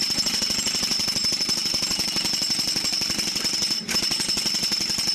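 Hand-held demolition hammer (jackhammer) running, a fast steady rattle of rapid blows with a high whine, broken briefly about three and a half seconds in.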